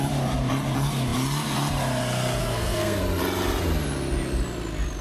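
Modified 4x4 off-road pickup's engine revving under load as it climbs a dirt mound, its note wavering up and down. A thin high whine glides slowly down in pitch through the second half.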